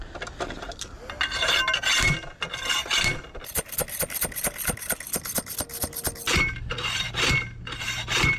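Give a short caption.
Metal clinking and rubbing as a parasol angle holder is fitted onto a fishing platform and clamped.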